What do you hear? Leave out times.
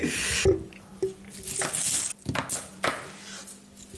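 Kitchen knife knocking and scraping on a wooden cutting board: a series of irregular sharp knocks.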